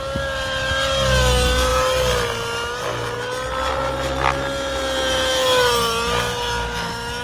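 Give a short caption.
Align 700XN nitro RC helicopter: its two-stroke glow engine and rotor give a steady high whine that dips and rises in pitch again and again as it passes and manoeuvres.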